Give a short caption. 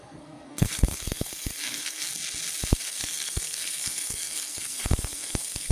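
Stick (MMA) welding arc from a Multipro MMAG 600 G-TY inverter welder at about 190 amps.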